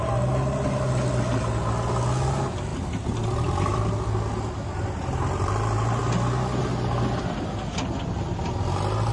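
Diesel engines of a JCB backhoe loader and a Powertrac tractor running together at close range. The engine note swells and eases every two to three seconds as the loader works its bucket.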